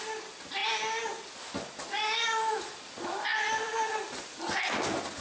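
Ragdoll cat meowing during hand-wrestling play: three drawn-out meows roughly a second apart, then a short, harsher, noisier sound near the end, the loudest moment.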